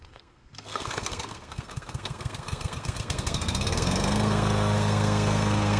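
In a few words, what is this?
lawn mower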